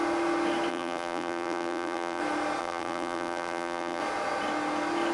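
Quantel HAL Express video compositing system running, giving a steady whirring hum with a strong low tone and several higher steady tones.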